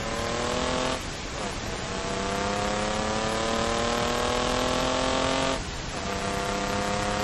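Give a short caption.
Swapped BMW E28's engine accelerating hard through the gears.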